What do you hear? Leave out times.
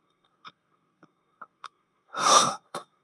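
Paper rustling as a book or sheets are handled.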